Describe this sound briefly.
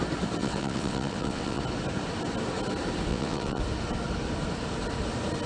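Steam-hauled passenger train running, heard from an open carriage window: a steady rumble of wheels on the rails mixed with rushing wind.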